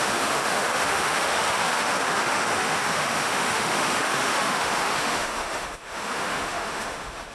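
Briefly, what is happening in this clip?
Surf breaking on a sandy beach, rising and falling as waves roll in.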